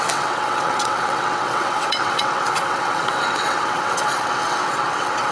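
Steady background hum with a faint high whine, under a few light clicks and taps of a fork on a dinner plate while eating; the sharpest tap comes about two seconds in.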